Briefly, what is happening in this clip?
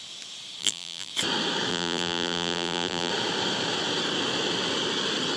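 Small canister-top backpacking gas stove.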